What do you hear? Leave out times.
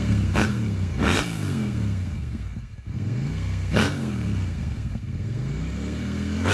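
2021 Yamaha MT-07's 689 cc parallel-twin engine, breathing through an Akrapovič full exhaust system, revved in repeated throttle blips that rise and fall.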